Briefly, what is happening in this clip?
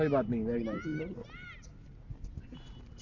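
Children's voices.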